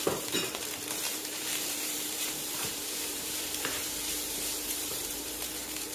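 Fried rice sizzling in a hot nonstick wok as it is stirred and tossed with a wooden spatula, with a few brief knocks of the spatula against the pan. A faint steady hum runs underneath.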